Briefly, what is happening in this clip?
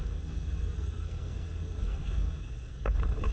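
Toyota Land Cruiser 120 rally car heard from inside the cabin while driving on a rough dirt track: a steady low engine and drivetrain rumble.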